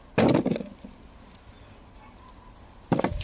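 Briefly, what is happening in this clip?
Hands pulling up potato plants and handling the tubers: rustling foliage and soil, with four sharp knocks.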